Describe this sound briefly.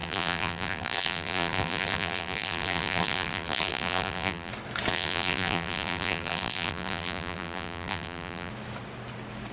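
Crunchy slime packed with small foam beads being squeezed and kneaded by hand, giving a dense run of irregular crackles and clicks.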